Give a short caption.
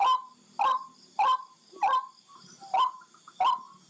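White-breasted waterhen calling.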